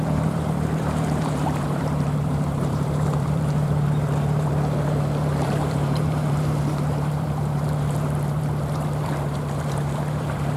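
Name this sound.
engine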